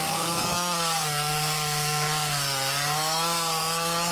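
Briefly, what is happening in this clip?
Stihl MS211 two-stroke chainsaw running under load as its freshly sharpened Oregon PowerSharp chain cuts through a stack of firewood logs.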